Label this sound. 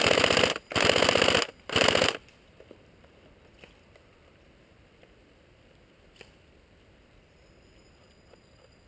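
airsoft gun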